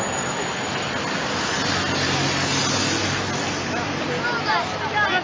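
Road traffic: a motor vehicle's engine hums past for a couple of seconds, over the steady noise of a crowd walking and talking along the roadside.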